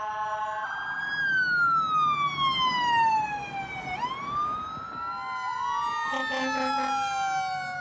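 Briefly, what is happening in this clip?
Emergency vehicle sirens.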